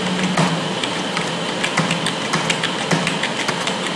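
Computer keyboard keys clicking in an uneven run of keystrokes while lines of code are pasted in, with a sharper key press at the very start and another just under half a second in.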